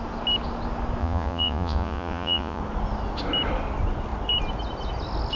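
RC transmitter flight timer beeping: short identical beeps at one pitch, about one a second, counting down to the end of the set flight time, over a steady low rush of background noise.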